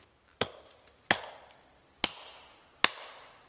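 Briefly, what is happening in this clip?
A hatchet chopping and splitting wood on a stump.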